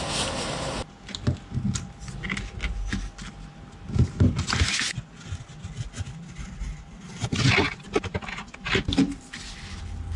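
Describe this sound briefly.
Hand tools and leather being handled on a workbench: scattered, irregular clicks, taps and light rustles.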